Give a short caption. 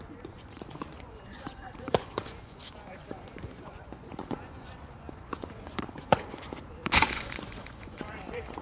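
Tennis balls being struck by rackets and bouncing on a hard court during doubles rallies: sharp, irregular pops scattered throughout.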